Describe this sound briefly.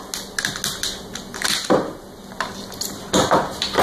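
Snap-off utility knife cutting through the small holding tabs of a CNC-milled plastic sheet: irregular sharp clicks and snaps.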